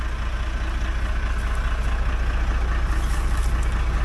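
Diesel engine of a Hino truck idling steadily, a low, even hum.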